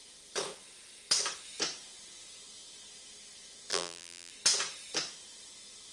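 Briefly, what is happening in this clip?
Pneumatic repeat timer circuit cycling: a steady hiss of air.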